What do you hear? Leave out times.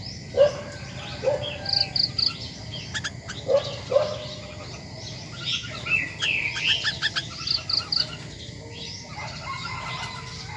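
Birds calling in short, repeated, bending notes throughout, over clusters of quick high chirps.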